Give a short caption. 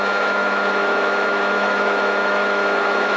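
Electric motor and propeller of a Fowl Flyer foam RC plane in flight, heard from a camera on the airframe.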